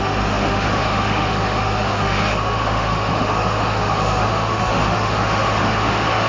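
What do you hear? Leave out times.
Tata 2518 tipper truck's diesel engine running steadily while its hydraulic hoist raises the dump body to tip a load of soil.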